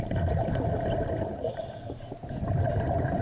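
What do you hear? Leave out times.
Scuba diver breathing underwater through an open-circuit regulator.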